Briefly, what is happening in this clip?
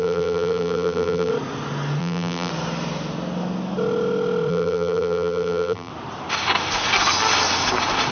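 Telephone ringing tone heard in a payphone handset.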